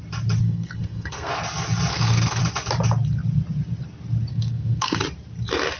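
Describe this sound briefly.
A person chewing a large mouthful of rice, bean sprouts and raw-tempe sambal eaten by hand, with irregular wet mouth sounds and a few crisp crunches.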